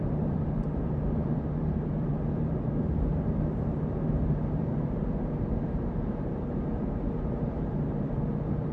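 Steady road and engine noise inside a moving car's cabin, with a constant low hum under an even rush.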